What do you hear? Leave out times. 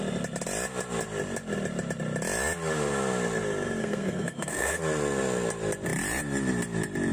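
Yamaha RX100's two-stroke single-cylinder engine idling steadily.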